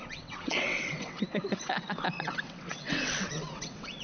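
Small birds chirping with short high calls that rise and fall, over a quick run of loud crunching steps in dry leaves about one and a half seconds in, as a dog runs for a tennis ball.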